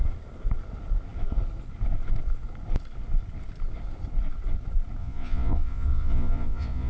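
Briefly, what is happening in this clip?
Wind rumbling on the microphone during cross-country skiing on groomed trails, with the swish of skis on snow and a few sharp clicks.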